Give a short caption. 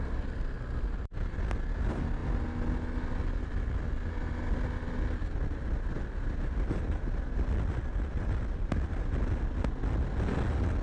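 BMW R 1250 GS boxer-twin engine running as the bike is ridden, heard under heavy wind buffeting on the microphone.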